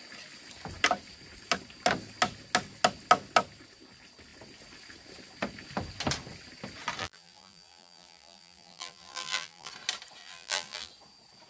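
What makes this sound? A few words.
knocks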